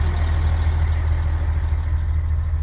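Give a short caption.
Heavy military truck diesel engine idling with a steady low rumble.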